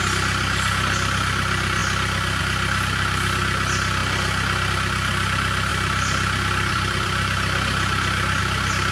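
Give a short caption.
A steady low mechanical hum, like an engine running, throughout.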